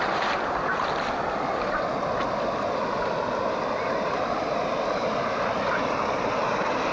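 Muddy floodwater rushing over flooded fields and a path, a steady wash of flowing water.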